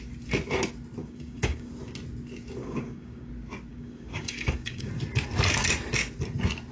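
Plastic Transformers Army Drone figure being handled and folded into robot mode: scattered light clicks of plastic parts snapping and rubbing into place.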